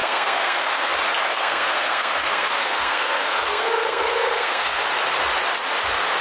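Heavy rain pouring down: a dense, steady hiss of a downpour, with rainwater running over the ground. A short held tone sounds briefly about three and a half seconds in.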